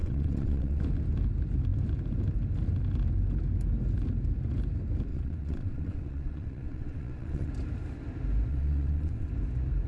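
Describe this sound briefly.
Car cabin noise while driving slowly over a wet, potholed street: a steady low engine and tyre rumble with scattered light rattles and clicks from the car's interior.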